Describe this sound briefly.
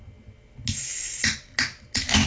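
Aluminium soda can being opened.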